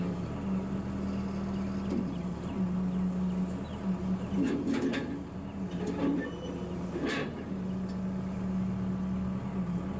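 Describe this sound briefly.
2006 Case 580M XT skip loader's diesel engine running as the machine drives and maneuvers.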